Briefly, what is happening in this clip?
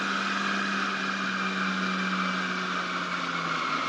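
Chevrolet Cruze engine on a chassis dynamometer, held at about 5,500 rpm at the top of a full-throttle power pull.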